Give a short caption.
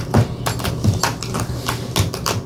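A cat clawing at a corrugated cardboard scratcher: a faint, quick, irregular run of scratches and clicks.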